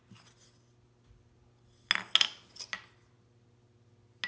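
Sharp, ringing clacks of small hardwood barens being picked up and set down on a wooden workbench: three or four close together about halfway through and two more near the end, over a faint steady hum.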